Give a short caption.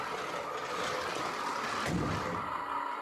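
New Bright Hot Wheels radio-controlled monster truck driving about on a tile floor: the steady whine of its electric drive motor, with knocks and rattles from its plastic body and big tyres.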